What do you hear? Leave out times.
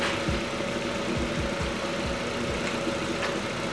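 Car engine idling steadily, the donor car running through jumper cables to charge a dead battery before a jump-start.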